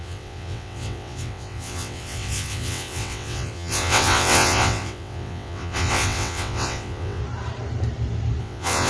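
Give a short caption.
Aluminium foil crinkling in several bursts as it is handled and pressed over a glass bowl, the loudest bursts with a few sharp clicks.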